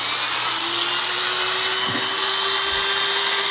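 Handheld rotary tool running at high speed with a small burr cutting into a wooden knife handle: a steady high-pitched hiss of the bit in the wood with a steady motor tone.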